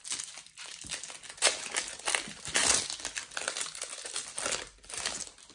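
Foil trading-card packet crinkling as it is torn open and pulled apart by hand, in irregular rustling bursts that stop near the end.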